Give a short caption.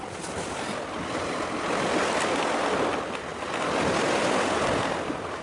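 Sea waves washing against the shore.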